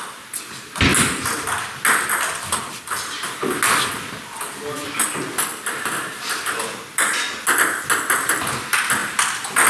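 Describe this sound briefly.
Table tennis balls clicking off bats and table tops in rallies, many short ticks through the whole stretch, from the near table and neighbouring tables, over background voices.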